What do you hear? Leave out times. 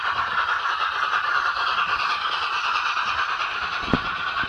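Model railway trains running on the track: the steady running noise of small electric locomotives and their wheels on the rails.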